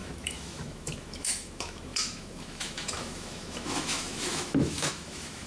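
Scattered small clicks and crackles of hands pulling apart a shell-on shrimp over a plate. About four seconds in come a few sharper snaps and a rustle as a tissue is pulled.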